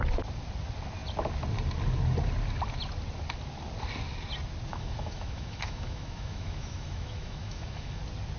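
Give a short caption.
Water splashing around a kayak as a hooked largemouth bass is fought to the side and lifted aboard.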